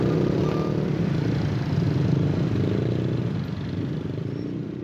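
Dozens of motorcycles and scooters running together and pulling away over a level crossing, a dense mix of small engines at varied revs. The sound fades out near the end.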